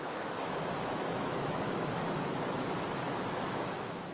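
Sea waves and surf: a steady wash of noise that swells in and fades away near the end.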